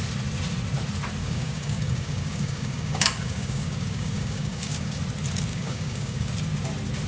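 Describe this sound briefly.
Steady low machine hum with no change in pitch, with a few faint clicks now and then.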